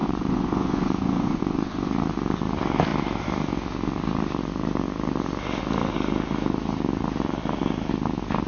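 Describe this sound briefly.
Kitten purring steadily and without a break while being stroked.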